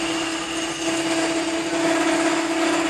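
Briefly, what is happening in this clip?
Wood lathe running steadily while sandpaper is pressed against a spinning wooden ball, giving a humming tone that comes and goes in short pulses.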